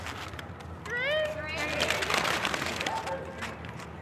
Shaler Ave, Glendale, NY, USA - Roller Derby Training Exercises
A roller derby team performs a set of exercises that consist of sudden skating stops.
United States, 27 March 2022, ~13:00